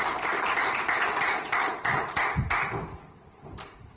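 Audience applauding, the clapping dying away about three seconds in, followed by a faint knock near the end.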